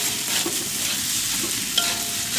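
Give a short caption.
Fried rice sizzling in a hot wok while a metal utensil stirs it and scrapes against the pan, with a steady hiss and repeated scrapes. Now and then there is a brief metallic ring.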